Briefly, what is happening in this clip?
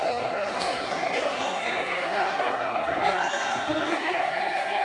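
Live gym sound at a basketball game: a basketball bouncing on the hardwood court amid indistinct voices, echoing in a large hall.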